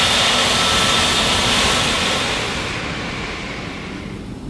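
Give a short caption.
Turbofan engines of a twin-engine jet airliner on landing approach.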